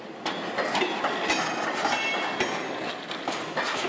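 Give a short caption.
Freight train of flatcars rolling past close by: a steady rumble of wheels on rail with irregular clattering knocks and short high wheel squeals.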